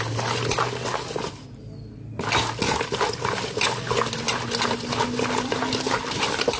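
Hands rubbing and turning a pot of gutted climbing perch in water: wet squelching with many quick clicks and scrapes of the fish against each other and the aluminium pot, with a brief lull about one and a half seconds in.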